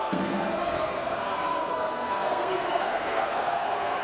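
Basketball game in an indoor arena: a steady hum of crowd voices in the hall, with the ball bouncing on the court and players calling out.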